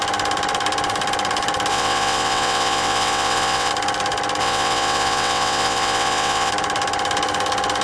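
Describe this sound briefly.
Steady machine hum made of several fixed tones, unchanged across the picture cuts, which marks it as noise from the transfer of a silent 8mm cine film, not sound of the scenes shown.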